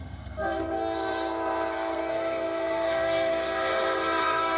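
Diesel freight locomotive's air horn sounding for a grade crossing: one long held blast that starts about half a second in and sounds as a chord of several notes, over the low rumble of the approaching train.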